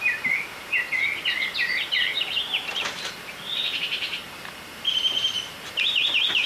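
Small birds chirping and singing in quick runs of short, high notes, with a brief steady whistled note about five seconds in.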